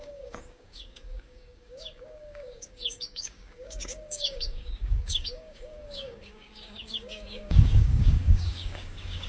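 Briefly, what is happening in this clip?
European goldfinch twittering, with quick high chirps in a continuous stream.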